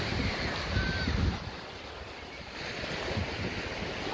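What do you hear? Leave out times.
Small sea waves washing onto a sandy shore.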